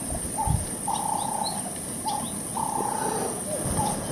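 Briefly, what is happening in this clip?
Bush ambience at a waterhole.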